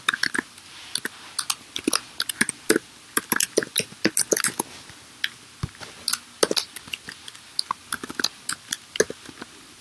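Computer keyboard typing: faint, irregular keystroke clicks in quick runs, as an email address and then a password are keyed in, thinning out near the end.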